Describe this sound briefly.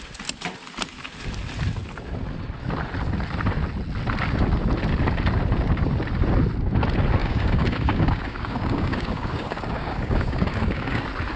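Wind buffeting an action camera's microphone during a fast mountain-bike descent on a dirt trail, with a steady low roar and the clatter and knocks of the bike over bumps.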